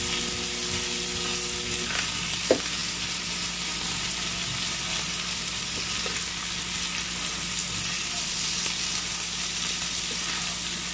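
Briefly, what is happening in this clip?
Marinated meat slices sizzling steadily on the ridged plate of an electric contact grill, with a few sharp clicks as they are turned and stirred.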